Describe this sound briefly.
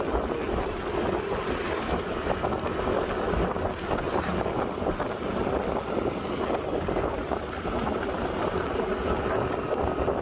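Wind rushing over the microphone of a hand-held phone on a moving scooter, with a steady engine hum underneath.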